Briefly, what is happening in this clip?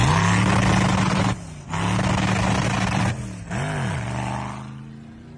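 Sports car exhaust at full-throttle acceleration, loud and rising in pitch.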